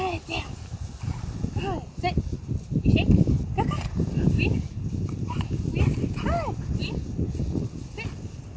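A German Shepherd puppy whining and yipping in short, high calls that rise and fall, about eight of them, over low rumbling noise.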